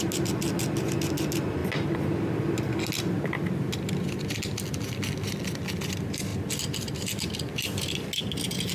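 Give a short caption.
Scattered clicks and taps of hands handling a plastic bicycle spoke LED light while fitting its batteries and end cap.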